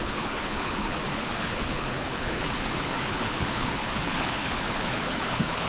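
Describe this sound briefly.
Steady rushing hiss of falling water.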